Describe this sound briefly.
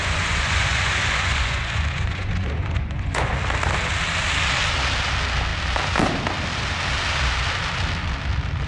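Aerial fireworks display.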